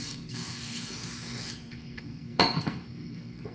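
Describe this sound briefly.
Aerosol carburettor cleaner hissing out of its straw into a lawnmower carburettor in several long sprays.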